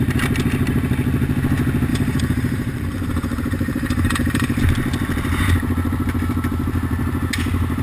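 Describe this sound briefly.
Yamaha Grizzly 700 ATV's single-cylinder engine, fitted with an HMF Swamp Series XL exhaust, idling steadily.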